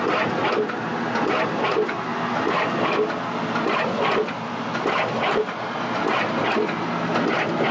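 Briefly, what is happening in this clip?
Industrial plastics-processing machine running, a steady mechanical noise with a repeated, irregular clatter of knocks.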